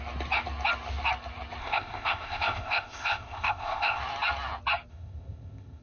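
Spin Master 'Best Friend Max' walking talking toy dog playing recorded barks through its small speaker: a quick run of tinny yaps, about three a second, that stops about five seconds in.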